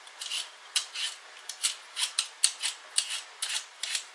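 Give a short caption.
Metal vegetable peeler scraping the skin off a raw potato.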